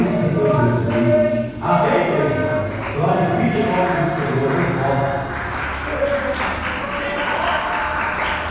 Esquina do beco da morte com a feira, Cachoeira - BA, Brasil - Duas Igrejas Evangélicas - two evangelical chuches
Numa esquina de Cachoeira às 18h ouve-se duas igrejas evangélicas, um pastor prega, a outra canta.
Two evangelical churches singing and praying.